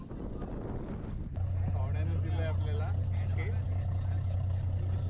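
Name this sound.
boat engine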